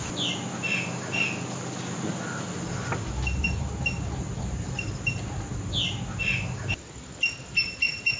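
Birds chirping with short calls over a steady high insect buzz; from about seven seconds in, one bird repeats a short sharp call about three to four times a second.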